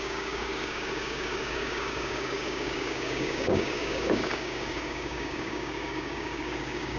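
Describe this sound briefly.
Ford Transit diesel engine idling steadily.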